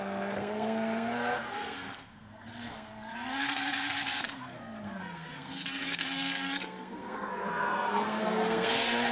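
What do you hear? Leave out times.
Subaru Impreza drift car's engine revving up and down hard as it slides, with tyres squealing and hissing.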